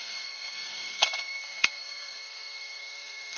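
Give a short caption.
Scattered light clicks and clanks of hand tools and small steel pieces being picked up and set down on a steel workbench, over a steady faint high-pitched hum.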